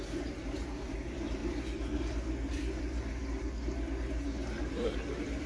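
Steady low hum and hiss of room background noise, with no distinct sound standing out.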